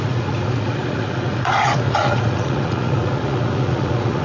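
Metal spoon scooping saucy ground-beef sloppy joe mix from a nonstick pan and spooning it onto a bun, with two short scrapes about one and a half seconds in, half a second apart. A steady low hum runs underneath.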